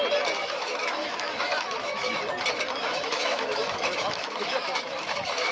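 Crowd of people talking and shouting over one another around a herd of horses, with the clatter of hooves on the road mixed in.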